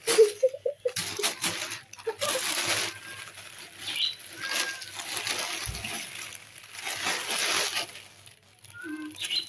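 Black plastic bag crinkling and rustling in irregular bursts as kittens shift inside it and a hand handles it.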